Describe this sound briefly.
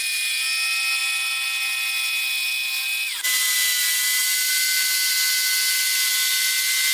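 Electric jigsaw cutting a laminated wood board: a steady high motor whine over the hiss of the blade.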